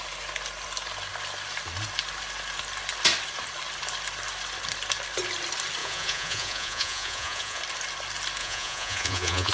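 Turkey strips frying in hot fat in a pot, with a steady sizzle and a sharp click about two and a half seconds in.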